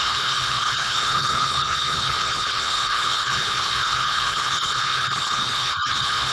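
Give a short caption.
MJX X101 quadcopter's motors and propellers in flight, heard from on board: a loud, steady high whine whose pitch dips and recovers several times.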